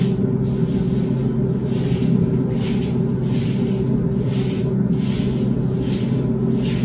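Gloved hands rubbing dye through wet, curly hair, making short rustling swishes roughly every half second to second, over a steady low hum.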